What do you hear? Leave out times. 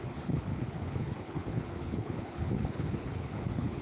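Steady, fluctuating low rumble of moving air on the microphone, with a few faint clicks.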